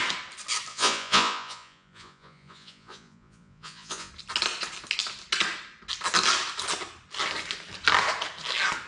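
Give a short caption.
Plastic protective film being peeled off a white race-car body panel, making irregular crackling, tearing rustles in bursts with a few short pauses.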